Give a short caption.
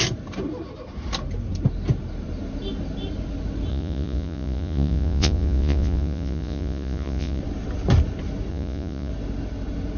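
Steady engine and road rumble heard inside a moving car's cabin, with a few sharp clicks or knocks scattered through it.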